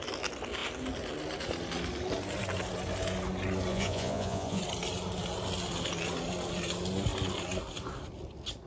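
Scooter rolling fast over rough asphalt: a steady rush of wheel and wind noise, with a low steady hum underneath for most of it and a few sharp knocks.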